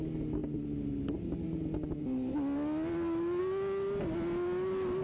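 Superbike engine through a loud exhaust, heard from the rider's seat: it holds a steady note for about two seconds, then pulls with rising pitch and upshifts twice, the pitch dropping at each shift. Wind rushes on the microphone underneath.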